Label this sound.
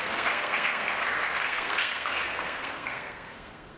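applause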